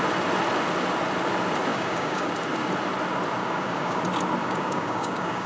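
Steady road and engine noise heard inside a moving car's cabin, with a few faint ticks in the second half.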